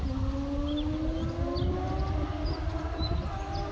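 Kawasaki Z H2's supercharged inline-four, through an Akrapovic race slip-on exhaust, accelerating: the engine note climbs steadily, drops briefly at a gear change just after the start, then climbs again.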